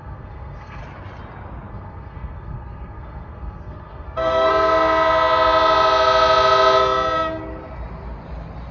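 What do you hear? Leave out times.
Train horn on an approaching NJ Transit Comet V cab car sounding a multi-note chord.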